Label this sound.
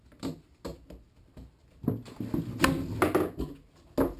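workbench parts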